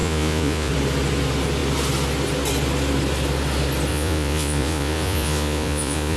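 Steady low hum of a running motor, such as a room fan or cooler, with a few faint light clicks.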